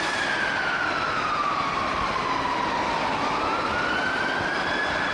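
UK fire engine siren sounding a slow wail: a single tone falling steadily over about three seconds, then rising again, over steady street noise.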